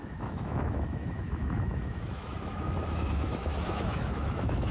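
Wind buffeting the microphone while riding on a moving two-wheeler through traffic, an uneven low rumble with road and traffic noise underneath.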